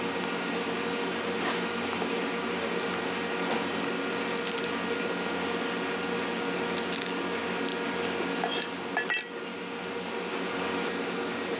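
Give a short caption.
Steady mechanical hum of kitchen machinery, with scattered sharp knocks and cracks of a cleaver and gloved hands working a cooked mud crab's shell on a wooden chopping block.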